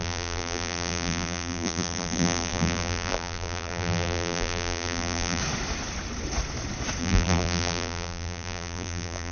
Close-up recording of waves at high tide late at night.
9 August, 23:06